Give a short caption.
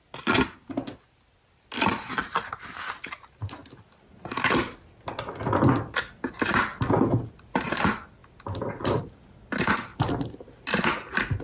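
Cardboard ammunition box and its cardboard cartridge tray being handled while .223 Remington cartridges are pushed one by one into the tray: repeated short scrapes and rustles of cardboard with light clicks.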